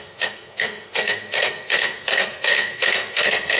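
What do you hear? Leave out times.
Dozens of small clockwork metronomes are set ticking one after another.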